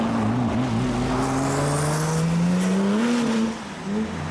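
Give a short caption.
Several modified cars driving past one after another, their engines revving as they accelerate away.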